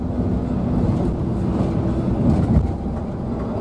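Steady rumble of road and engine noise inside the cabin of a Scania K360iB coach cruising on a toll road, with a few light clicks.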